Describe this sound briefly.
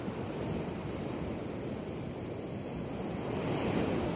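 Ocean surf on a beach.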